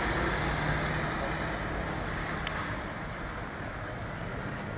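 Steady outdoor background rumble with a faint engine-like hum, and a single sharp click a little past halfway.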